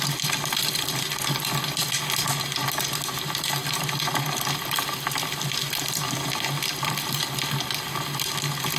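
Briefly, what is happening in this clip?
Fire crackling.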